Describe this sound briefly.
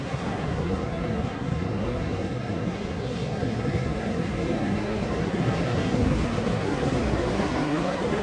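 Ocean surf washing up on a sandy beach, rising and easing as waves break, with wind buffeting the microphone.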